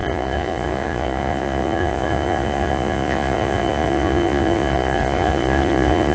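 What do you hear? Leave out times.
Indian Railways diesel locomotive idling at a standstill: a steady low engine rumble with a steady whine over it, slowly getting louder.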